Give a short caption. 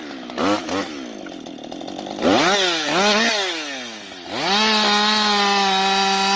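Husqvarna 560XP II chainsaw's single-cylinder two-stroke engine revving up and down again and again while cutting wood.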